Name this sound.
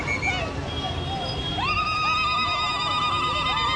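ululation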